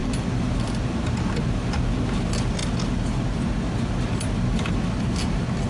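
Small screws and metal parts being handled and fitted by hand into an amplifier's output-stage heat sinks and bracket: a scatter of light metallic clicks and ticks over a steady low hum.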